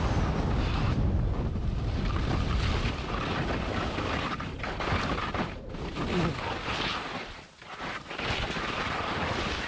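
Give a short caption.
Wind buffeting the microphone of a head-mounted camera during a fast ski descent, a rough low rumble, with the hiss and scrape of skis on snow.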